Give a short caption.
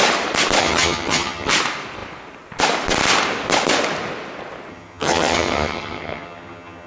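Pyroland Hair Force One firework battery firing a long string of shots that burst into gold glitter, each bang fading out behind it. The shots come in three volleys.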